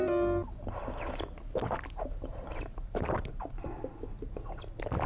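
A cat eating from a bowl, with irregular wet chewing and crunching clicks. A piano phrase ends about half a second in.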